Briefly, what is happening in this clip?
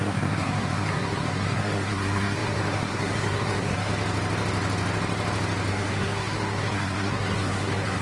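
A 2015 Yamaha FZ-07's 689 cc parallel-twin engine, fitted with an aftermarket exhaust, is started on its electric starter.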